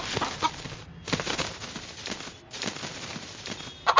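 Pet rooster moving about: scattered light taps and rustling, with a short cluck near the end.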